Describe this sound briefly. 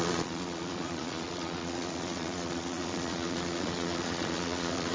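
Fieldking combine harvester running steadily as it cuts grain: a low engine hum under a dense mechanical rush.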